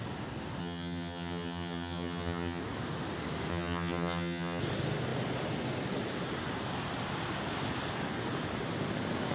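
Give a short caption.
Muddy river in flood after heavy rain, a fast torrent rushing and churning below a bridge.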